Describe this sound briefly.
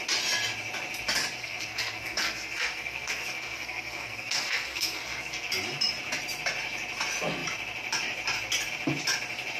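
Kitchen utensils clinking and knocking against pots and dishes in scattered, irregular sharp clicks, over a steady high-pitched hiss.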